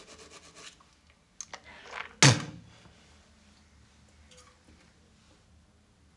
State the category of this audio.
Sound effects > Human sounds and actions